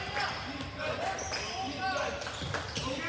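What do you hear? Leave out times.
Live basketball game in a gym: a basketball bouncing on the hardwood floor and players' feet on the court, with voices calling out. The sound echoes in the large hall.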